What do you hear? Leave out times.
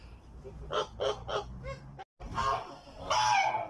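Kholmogory geese honking.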